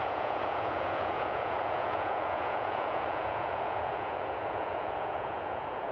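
Jet engines of a Boeing 747-400F freighter during its landing rollout: a loud, steady rush of engine noise that slowly fades as the jet decelerates down the runway.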